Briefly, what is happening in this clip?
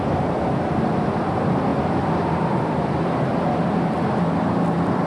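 Turbocharged super stock pulling tractor engine running at full throttle under load as it drags the sled.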